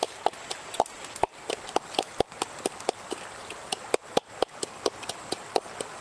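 A hand-held pestle pounding green leaves in a small bowl: a steady run of sharp knocks, about three to four a second, each with a short ring.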